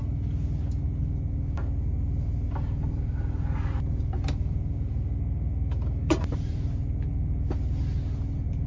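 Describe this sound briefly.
Steady low engine rumble of an idling semi-truck heard from inside the sleeper cab, with a few light clicks and knocks as things are handled.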